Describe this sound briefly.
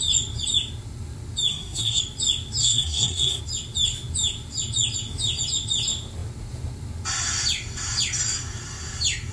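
Baby chick peeping.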